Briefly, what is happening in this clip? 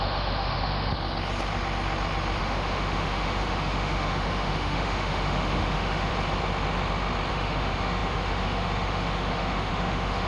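MAN TGS 26.400 truck's straight-six diesel engine running steadily at a constant speed, driving the Palfinger loader crane's hydraulics.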